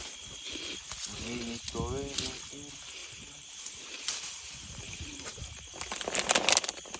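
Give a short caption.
Soft voices in short bursts.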